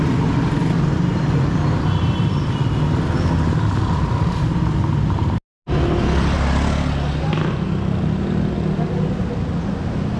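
Town street traffic: a minivan's engine passing close, with motorcycle and tricycle engines around it. The sound drops out for a moment about five and a half seconds in, then the street traffic carries on.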